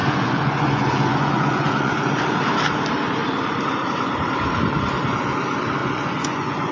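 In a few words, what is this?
excavator engine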